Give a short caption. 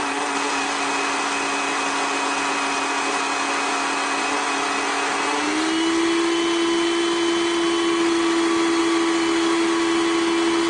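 Countertop blender running with whipping cream in its jar, churning it toward butter: a loud, steady motor whine.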